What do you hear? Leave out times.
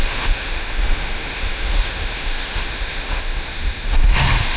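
Ocean surf washing against rocks, with wind rumbling on the microphone.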